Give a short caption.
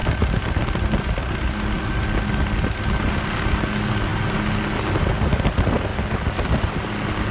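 Steady engine and rotor noise of a helicopter heard from on board: a constant low hum with a thin steady whine over it.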